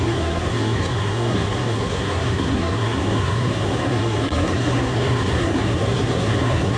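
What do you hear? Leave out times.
Steady drone of a ship's engine-room machinery running.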